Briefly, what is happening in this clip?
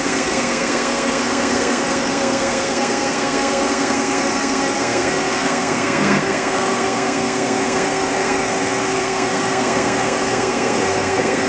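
Hyundai HiT-15S CNC turning centre powered up and running steadily.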